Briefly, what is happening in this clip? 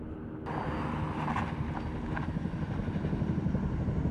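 A car passing.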